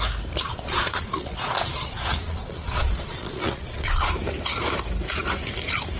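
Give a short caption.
Close-miked biting and chewing of soft, snowy freezer frost.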